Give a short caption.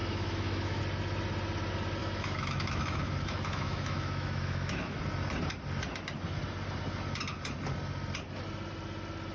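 John Deere compact tractor engine idling steadily.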